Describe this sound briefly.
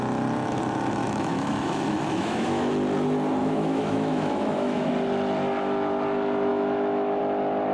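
Drag-racing street cars' engines at a drag strip, loud throughout.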